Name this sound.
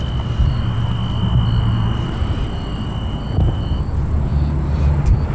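cricket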